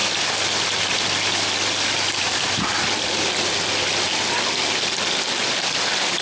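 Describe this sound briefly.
Steady splashing of running water: a lawn sprinkler spraying droplets onto the grass together with a garden pond's rock waterfall.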